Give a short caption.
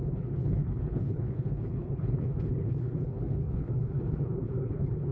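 Steady engine and tyre rumble of a small car driving along a road, heard from inside the cabin.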